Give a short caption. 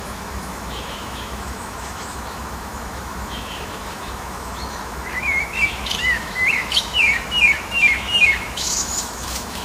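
Common blackbird singing two phrases over a steady low background rumble.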